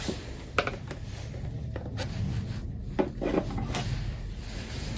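A few faint clicks and light scrapes from a thin saw blade being handled and worked in a slot cut into an RC plane elevator.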